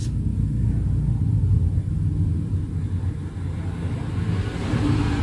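A steady low rumbling hum.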